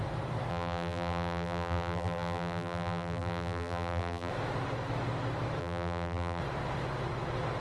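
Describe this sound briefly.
KiHa 100 diesel railcar's engine idling while the railcar stands still: a steady low drone.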